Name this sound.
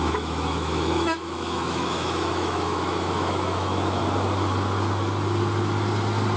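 truck engine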